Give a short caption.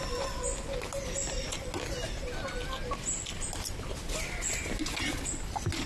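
Scattered sharp clicks and clinks of a metal spoon and snail shells against a bowl during eating, with birds chirping over and over.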